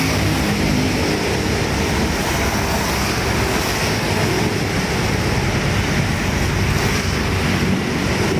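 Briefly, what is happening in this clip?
Steady stream of passing road traffic on wet asphalt: motorcycle, car and truck engines rumbling, with tyres hissing on the wet road surface.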